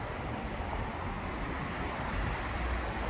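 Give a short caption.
City traffic passing through an intersection.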